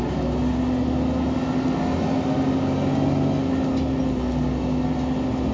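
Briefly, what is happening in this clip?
Irisbus Citelis 18 articulated bus's Iveco Cursor 8 natural-gas (CNG) engine running with the bus standing still.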